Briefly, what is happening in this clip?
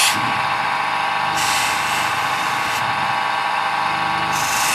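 Electric polishing motor spinning a coarse 80-grit Scotch-Brite non-woven abrasive wheel, with a steel knife blade pressed against it: a steady motor hum under three long passes of rasping hiss as the blade rubs across the wheel.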